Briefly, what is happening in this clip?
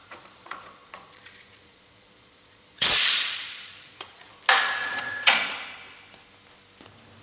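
Bursts of compressed air from the pneumatic control of an Ixtur MAP-40 permanent lifting magnet, which is switched by air pressure.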